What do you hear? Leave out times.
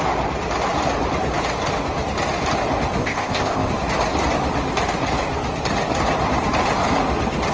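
Coaches of a Garib Rath express passing close by at speed: a loud rush of wheel and rail noise with rapid, regular clickety-clack over the rail joints.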